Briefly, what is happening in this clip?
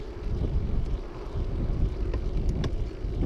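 Wind buffeting the microphone of a camera on a moving bicycle, with the rumble of the tyres on the road and a steady hum.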